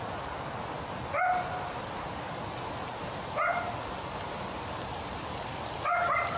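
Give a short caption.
Crows cawing.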